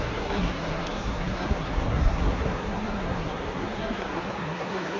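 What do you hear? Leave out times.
Mountain river rushing over rocks, a steady hiss of moving water.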